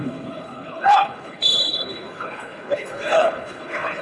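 Scattered voices calling out in a large echoing hall, with one sharp loud thump about a second in and a brief high steady tone a little after.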